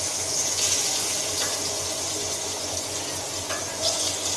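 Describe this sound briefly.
Ash gourd slices sizzling in hot oil in a nonstick frying pan. A few light clicks come from a metal spatula as the slices are turned over.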